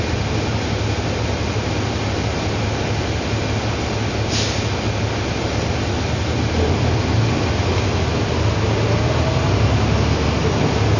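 2011 NABI 40-SFW transit bus's Cummins ISL9 diesel engine heard from on board, running with a steady low rumble. There is a short hiss about four seconds in. Toward the end the engine grows a little louder with a faint rising whine.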